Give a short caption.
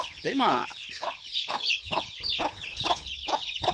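A brood of Jersey Giant (gigante negro) chicks peeping continuously in a dense high-pitched chorus.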